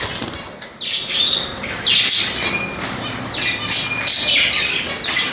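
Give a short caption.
Caged budgerigars chattering and warbling: a steady stream of quick chirps, short whistled glides and scratchy squawks, with louder bursts of chatter.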